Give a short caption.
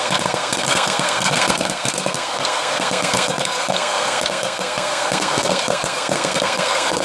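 Hot-air popcorn maker running: its fan blows steadily while kernels pop and popped corn rattles around the plastic chamber.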